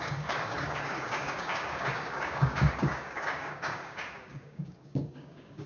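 Audience applauding, starting at once and fading out over about five seconds, with a couple of low thumps about halfway through.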